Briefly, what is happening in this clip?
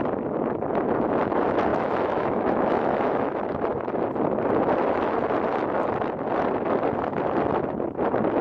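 Wind buffeting the microphone.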